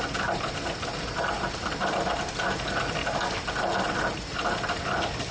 Crescent Hill, Louisville, KY, USA - Zen Rain (2:31am)
Rain falling in an elbow of a downspout with cicadas.
Recorded on a Zoom H4n.